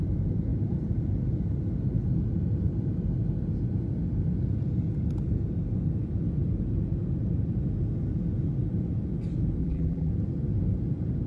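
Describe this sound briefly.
Airliner cabin noise on approach: the jet engine and the airflow past the fuselage make a steady low rumble, heard from inside the cabin at a window beside the engine.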